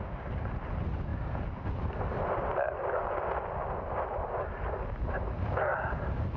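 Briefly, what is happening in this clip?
Strong wind buffeting the microphone.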